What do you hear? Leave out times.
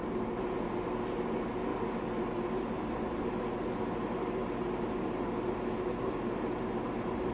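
Microwave oven running with a 60-watt light bulb inside: a steady hum and fan drone with several held tones that does not change.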